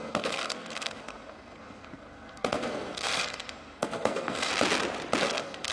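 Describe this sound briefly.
Aerial fireworks bursting overhead: sharp bangs in quick, irregular succession, broken by a few brief lulls.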